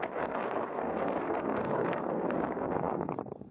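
Wind buffeting the microphone: a loud, even rushing noise that holds for about three seconds and dies away near the end.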